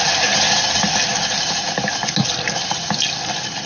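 A wooden spatula stirring and scraping a thick tomato and onion sauce in a stainless steel pressure cooker, with a faint sizzle and a few light knocks against the pot, the sharpest a little past halfway.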